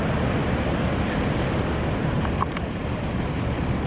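Ocean surf breaking, with wind buffeting the microphone: a steady, loud rushing noise with no clear pitch.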